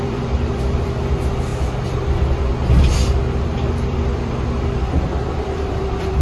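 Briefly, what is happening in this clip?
Yutong E12 battery-electric city bus driving, heard from inside the passenger cabin: a steady low rumble with a constant electric-drive hum. A few short thumps and rattles come through.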